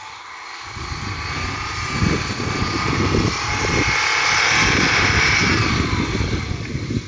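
Lada Niva's four-cylinder engine working under load as it ploughs through deep snow toward the microphone, rising in pitch and loudness to a peak about halfway through, then easing off.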